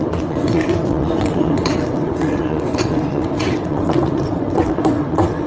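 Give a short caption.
Metal utensil clinking and scraping against a glass bowl while mashing and mixing potato and beef, with irregular sharp clinks, a few of them louder, over a steady low hum.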